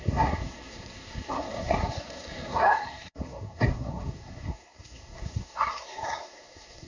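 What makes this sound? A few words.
footsteps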